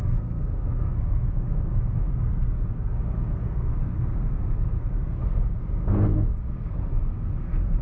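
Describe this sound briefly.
Car interior road and engine noise while driving: a steady low rumble.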